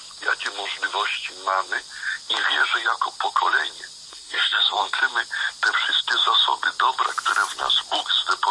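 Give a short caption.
Only speech: a voice talking with a few short pauses, with the thin, narrow-band sound of a radio broadcast or phone line.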